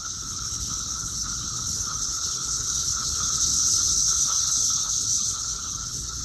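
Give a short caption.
Chorus of Brood X periodical cicadas.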